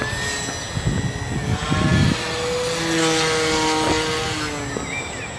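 Parkzone Ultra Micro Beast biplane's small electric motor and propeller whining in flight, the pitch falling, holding, then shifting again. Gusts of wind buffet the microphone.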